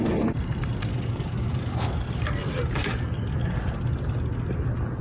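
BMX bike rolling slowly over asphalt, with a low tyre rumble and a few light clicks. The sound drops abruptly to a quieter rumble less than half a second in.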